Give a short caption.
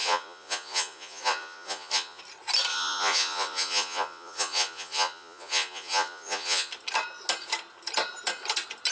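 Wheel bearing being pressed out of a G60 Corrado cast-iron spindle in a shop press.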